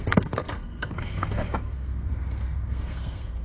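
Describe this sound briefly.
Clicks, knocks and light rattles of a breakout box and its cable being handled and plugged into the car's OBD data link connector under the dash, over a steady low hum.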